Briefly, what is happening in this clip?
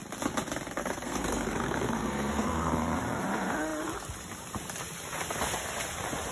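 Chainsaw felling a large tree: the saw's engine runs steadily.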